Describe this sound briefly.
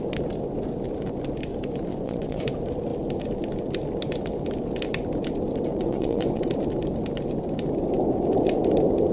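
Wood fire crackling in a fireplace.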